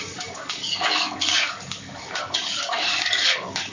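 Chopped small onions, green chillies and garlic sizzling in hot oil in a clay pot, stirred with scraping strokes about once a second.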